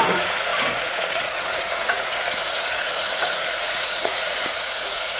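Onions and freshly added tomatoes sizzling in an aluminium pot as they are stirred with a wooden spoon, with a few light knocks and scrapes of the spoon against the pot.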